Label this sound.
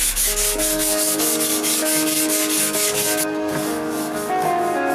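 sanding block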